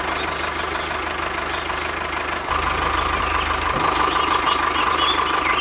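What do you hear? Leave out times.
Tractor engine running steadily.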